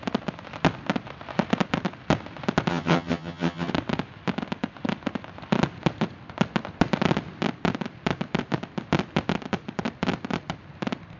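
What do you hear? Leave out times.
Aerial fireworks finale.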